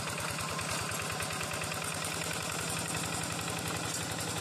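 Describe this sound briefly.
Yanmar two-wheel hand tractor's single-cylinder diesel engine running steadily while tilling a flooded paddy with cage wheels.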